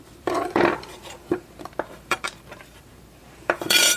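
Small metal clicks and scrapes of a screwdriver working tiny screws and the rusty sheet-metal face plate of a tractor tachometer, a scraping clatter about half a second in, then a run of sharp ticks, and a louder ringing metal clink near the end.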